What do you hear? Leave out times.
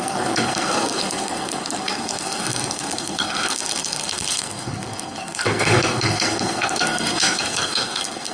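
Egg omelette frying in hot oil in a wok, a steady sizzle full of crackles. A metal spatula scrapes against the pan as the omelette is lifted and turned.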